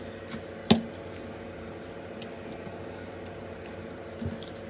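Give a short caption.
Scattered small clicks and taps of hand tools handling phone parts.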